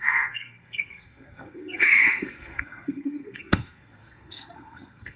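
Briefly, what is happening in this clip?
Crows cawing again and again, with smaller birds chirping high between the caws.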